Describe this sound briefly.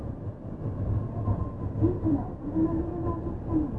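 Cabin sound of a Yui Rail 1000-series monorail car with a Hitachi IGBT VVVF inverter: the inverter's tones fall in pitch as the train slows.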